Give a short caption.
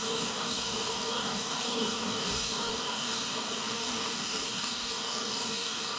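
Plasma cutter torch cutting a round hole through square steel tubing.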